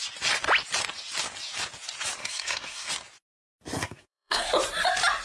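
Paper banknotes being flicked and counted by hand: a quick run of crisp rustling flicks, with a short rising whistle-like glide under a second in. From about four and a half seconds in, a quick run of repeated pitched sounds takes over.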